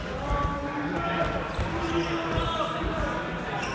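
Futsal ball thumping on a hard sports-hall floor as it is kicked and bounced several times, with players calling out to each other.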